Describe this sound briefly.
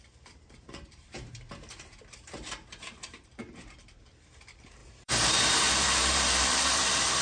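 Power saw cutting in two loud runs.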